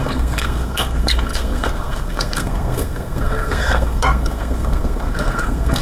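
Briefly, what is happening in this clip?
Close-miked chewing and mouth sounds of people eating curry rice and rice bowls, with frequent small clicks of spoons and chopsticks against ceramic bowls.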